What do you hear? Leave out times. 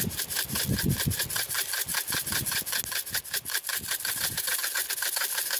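Dried onion flakes being shaken from a plastic spice shaker bottle over a bowl.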